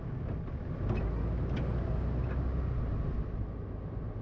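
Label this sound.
truck engine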